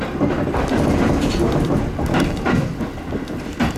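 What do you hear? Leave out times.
Wheels of a JR 205-series electric train clattering over points and rail joints, heard from inside the driver's cab as the train slows into a terminus platform; the knocks grow sparser and quieter as it nears a stop.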